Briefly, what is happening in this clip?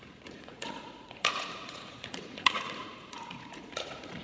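Pickleball rally: paddles striking the hollow plastic ball and the ball bouncing on the hardwood floor, a series of sharp pocks at uneven intervals that echo in the gym.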